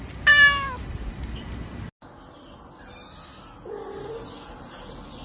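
A cat meows once, a short call falling slightly in pitch, about half a second in. Fainter, shorter mews follow later.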